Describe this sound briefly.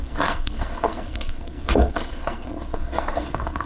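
Corrugated cardboard shipping box being torn and pried open by hand: irregular crinkling, tearing and rustling of the cardboard and its packing tape, with a few sharp knocks as the box is handled.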